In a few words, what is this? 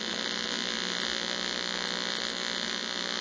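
TIG welding arc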